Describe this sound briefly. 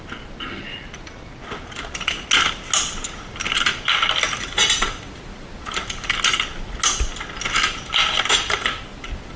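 Dillon SL900 shotshell reloading press being worked.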